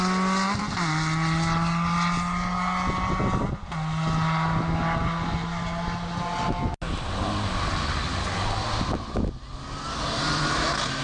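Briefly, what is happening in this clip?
Rally cars at full throttle on a gravel stage.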